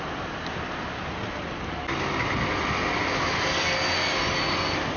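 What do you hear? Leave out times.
City road traffic noise, with vehicle horns sounding several times.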